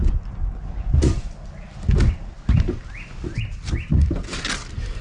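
Footsteps thudding on old wooden porch boards, about one step a second, the heaviest about four seconds in, with a few short rising bird chirps.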